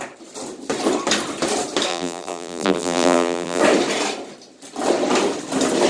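Several gloved punches landing on a hanging punching bag, the hardest about two and a half seconds in, with metal clinking and rattling after the blows.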